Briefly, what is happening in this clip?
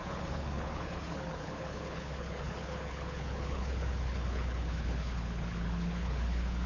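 Jeep CJ5 running steadily at low speed, a heavy low rumble with a faint whine that drifts slightly up and down in pitch.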